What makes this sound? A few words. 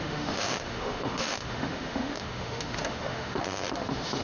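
ratcheting wrench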